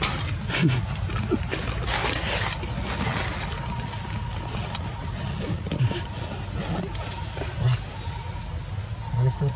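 Steady high-pitched drone of insects, with a few soft ticks and knocks; a sharp click about half a second in is the loudest sound.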